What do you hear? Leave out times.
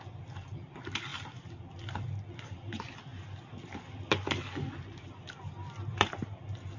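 Metal spoon stirring a thick blended spice paste in a bowl: a soft stirring noise with scattered, irregular clicks and taps of the spoon against the bowl.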